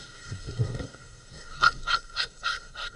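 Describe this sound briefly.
Kayak being paddled on a small river: low knocks and water sounds from the hull and paddle.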